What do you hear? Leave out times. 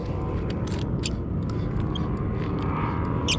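A steady low rumble, with scattered sharp clicks and a faint whir from a spinning reel as the rod is cast and the line retrieved.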